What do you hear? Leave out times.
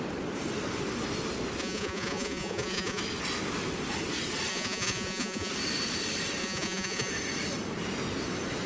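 Freight cars of a mixed freight train rolling past steadily on curving track: a continuous rumble of steel wheels on rail, with faint high wheel squeal coming and going.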